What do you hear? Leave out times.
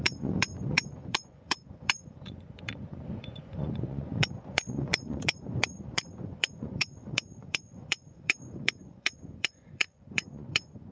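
Hammer blows on a steel chisel driven into rocky ground.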